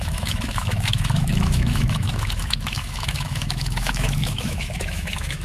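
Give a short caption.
An outdoor drinking fountain's jet of water splashing and trickling as he drinks from it, full of small splashy ticks, over a low rumble.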